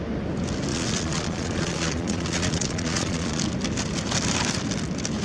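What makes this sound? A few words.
plastic bag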